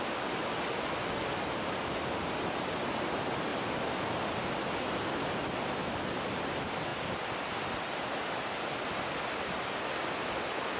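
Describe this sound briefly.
Large muddy waterfall of the Little Colorado River in flood, a loud, steady rush of falling water.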